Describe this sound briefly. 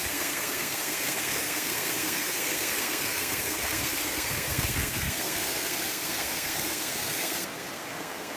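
Waterfall cascading down a rock face into a pool: a steady, even rush of falling water, with occasional low rumbles.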